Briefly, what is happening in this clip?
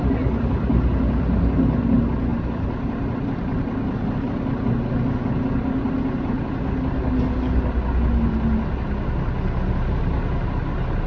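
Tour boat's engine running with a steady low rumble.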